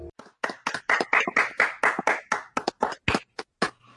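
Two people clapping their hands, a quick run of sharp claps, several a second, starting about half a second in and lasting about three seconds.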